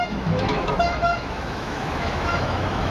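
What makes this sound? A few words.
car horn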